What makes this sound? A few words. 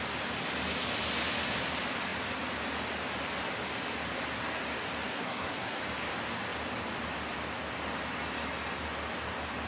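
noise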